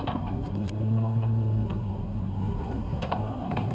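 Hummer H2's V8 idling steadily, with several sharp metallic clinks as a tow chain is handled at its front.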